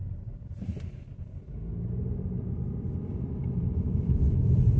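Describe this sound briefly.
Steady low road and engine rumble heard from inside a Kia Seltos's cabin while driving.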